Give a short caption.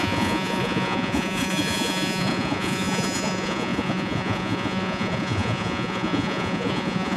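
Freight train of covered bogie wagons rolling past, with steady wheel and rail noise and clatter.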